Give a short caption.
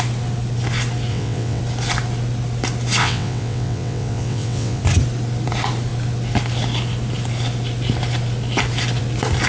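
Baseball cards flipped one at a time from a stack, each card sliding off with a short, quiet flick or snap.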